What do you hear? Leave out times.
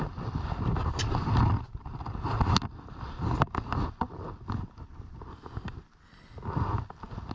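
Hand tools working on old wooden deck boards while nails are pulled and handled: scattered sharp knocks and taps of metal on wood, with scraping and handling noise in between.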